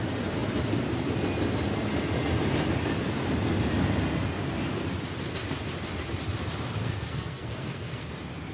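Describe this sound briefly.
Double-stack intermodal freight train of loaded well cars rolling past, with a steady rumble and wheels clacking over the rail joints.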